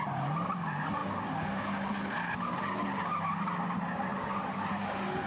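TVR sports car's engine held at a steady note while its rear tyres squeal continuously as it spins donuts on tarmac.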